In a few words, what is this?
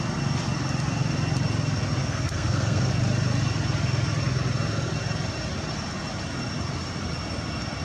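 motorcycle engine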